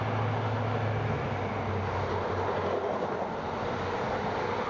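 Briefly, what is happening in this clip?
An HST with Class 43 diesel power cars passing at speed, a steady engine note under dense rushing wheel-and-rail noise.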